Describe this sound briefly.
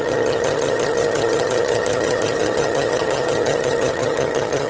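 Electric sewing machine stitching a seam through layered fabric.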